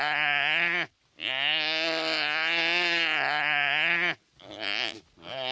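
Wildebeest calling: a series of drawn-out calls on a steady low pitch with a slight waver. The second call lasts about three seconds, and a short call and another long one follow.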